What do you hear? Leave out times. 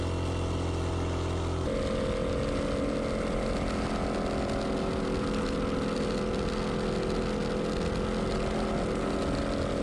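Minibike's 4.8 HP 179cc LCT Storm Force single-cylinder snowblower engine held at full throttle on a top-speed run at about 42–44 mph: a loud, steady engine drone with wind rush.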